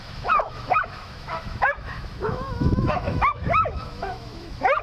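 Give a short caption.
Dogs barking at play.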